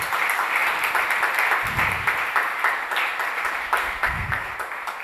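Audience applauding: many hands clapping at once, fading away near the end.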